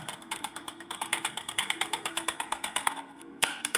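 A steel spoon scraping and clicking against the inside of a thin plastic cup as slaked lime is knocked off it: a rapid, even run of clicks, about ten a second, that stops about three and a half seconds in.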